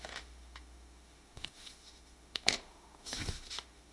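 Handling sounds from a small plastic toy and its packaging: a few sharp separate clicks, the sharpest near the middle, and a short crinkling rustle about three seconds in.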